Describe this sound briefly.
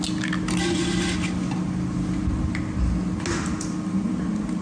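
Eggs being cracked on a stainless-steel bowl and separated between the shell halves: a few sharp taps of shell on metal.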